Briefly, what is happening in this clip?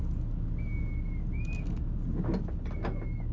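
A ship's engine keeps up a steady low hum.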